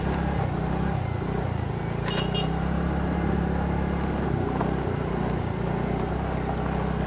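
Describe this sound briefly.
Motorcycle engine running at low, fairly steady revs, its note shifting slightly up and down as it rides.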